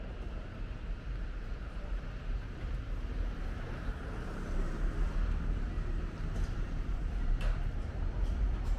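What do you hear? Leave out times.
City street traffic.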